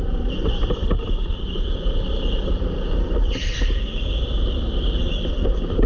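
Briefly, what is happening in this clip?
Go-kart running at speed on track, heard onboard: continuous engine noise and heavy chassis rumble, with a few brief higher flares as it corners.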